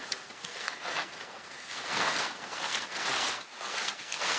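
Plastic tarp and tent fabric rustling in repeated noisy swells as someone moves through the tent.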